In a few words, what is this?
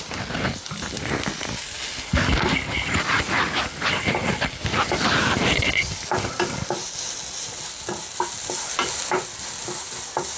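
stirring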